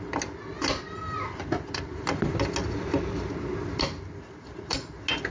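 Irregular sharp clicks and knocks of metal parts on a miter saw being handled during a bevel-angle adjustment, about five distinct knocks spread over a few seconds.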